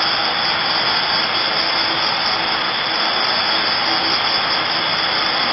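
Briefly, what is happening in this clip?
Crickets chirping steadily, a high even band of sound over a faint constant hiss.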